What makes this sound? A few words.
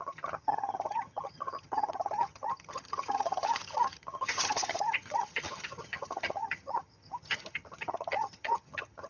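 waterhen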